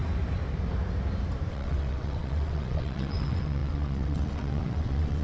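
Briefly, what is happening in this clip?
Steady rumble of road traffic.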